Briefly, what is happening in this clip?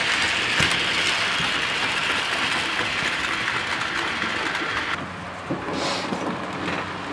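HO-scale model freight train running along the layout's track.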